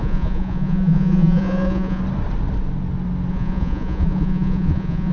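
Supercharged 6.2-litre Hemi V8 of a Dodge Hellcat heard from inside the cabin, droning steadily while cruising. Its pitch rises a little about one and a half seconds in, with a faint rising whine above it.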